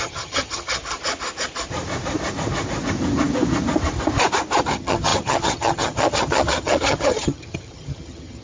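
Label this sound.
hand saw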